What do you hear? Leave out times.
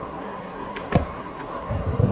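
Off-road truck engine running steadily.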